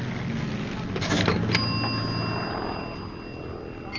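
An old-style telephone handset is set down on its cradle, with a click and a brief metallic ding from the phone's bell about two seconds in. Under it runs a steady low engine-like drone that fades out.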